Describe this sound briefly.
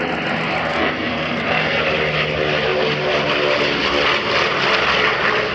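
Boeing B-29 Superfortress's four Wright R-3350 radial engines and propellers running as it flies past low.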